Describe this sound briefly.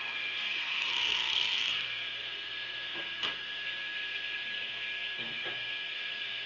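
Table saw motor running with a steady whine while a 2x3 stud is ripped along the fence.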